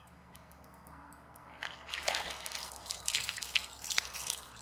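Hooked northern pike thrashing at the surface by the bank as it is reeled in, splashing and sloshing the water in irregular bursts that start about two seconds in.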